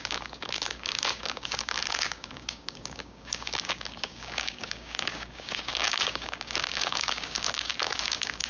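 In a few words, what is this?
snack packet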